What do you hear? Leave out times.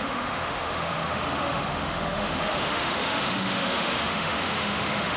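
Road traffic passing close by: a tour bus's diesel engine running with car and motorcycle engines and tyre noise.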